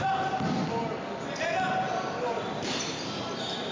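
Basketballs bouncing and being handled on a hardwood gym court, with the echo of a large hall.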